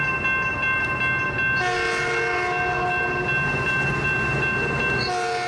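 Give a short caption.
Railroad crossing bell ringing in a steady, regular pulse.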